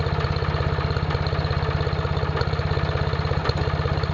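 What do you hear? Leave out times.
Case tractor engine idling steadily, with an occasional brief metal clank.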